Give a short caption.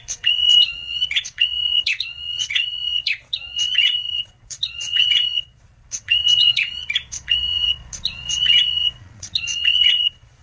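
A caged prenjak merah calling loudly.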